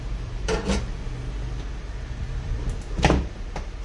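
A few sharp clicks and knocks, as of small hard objects handled on a work surface: two close together about a second in and a louder one a little past three seconds, with fainter ticks around it, over a steady low hum.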